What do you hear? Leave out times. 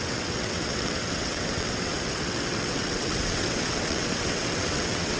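Mountain stream cascading over rocks: a steady, loud rush of water that grows slightly louder.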